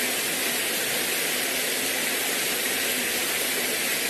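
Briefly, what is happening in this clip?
Mountain stream cascading over rocks in small falls: a steady rush of water with no change throughout.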